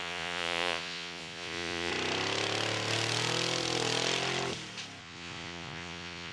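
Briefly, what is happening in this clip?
Westfield SEight's Rover V8 accelerating hard up a hillclimb course, its pitch climbing and falling back at each gear change.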